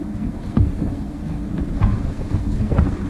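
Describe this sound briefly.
Wind buffeting the microphone as a low rumble, with a faint steady hum underneath and scattered light knocks.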